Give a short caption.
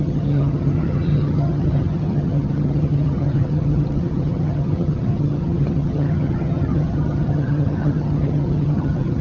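Steady low hum inside a Bombardier Movia C951 metro car standing at a station with its doors open, with faint voices.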